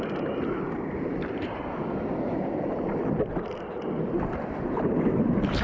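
Choppy surf water rushing and splashing, a steady churning rush with a louder surge near the end.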